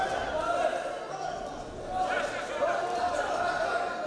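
Several voices shouting over one another from around a boxing ring, echoing in a large hall, with occasional dull thuds from the boxers' punches and footwork.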